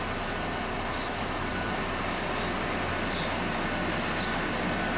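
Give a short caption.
Heavy diesel engines of earthmoving machinery running steadily and slowly getting louder.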